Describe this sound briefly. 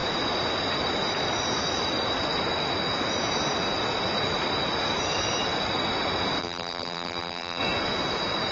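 Night chorus of insects trilling steadily in several high pitches.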